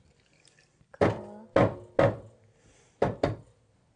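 Espresso portafilter knocked against a knock box bar to dump the spent coffee puck after a shot: three heavy knocks, then two more about a second later.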